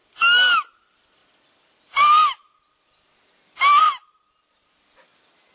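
Blade of grass stretched between the thumbs and blown as a bird lure, giving three loud, harsh squawks about a second and a half apart, each rising and then falling in pitch.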